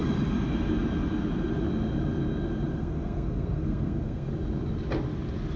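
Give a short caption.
Alstom Citadis tram passing close by: a loud steady rumble of wheels on the rails.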